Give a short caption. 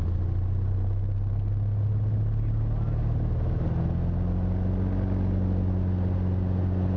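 Cessna T-41's 210 hp six-cylinder engine and constant-speed propeller at takeoff power, heard from inside the cockpit.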